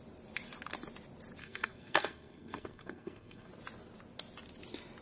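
Clear plastic protective sleeve on a tablet crinkling and rustling as fingers pick at its edge, with scattered small clicks and taps, the sharpest about two seconds in.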